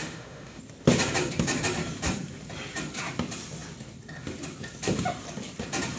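Two people grappling on a training mat: irregular scuffling of bodies and knocks against the mat, with a sharp thump about a second in and continued busy scuffling after it.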